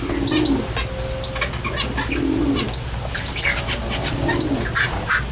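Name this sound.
birds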